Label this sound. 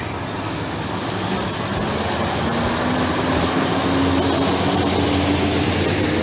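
truck engine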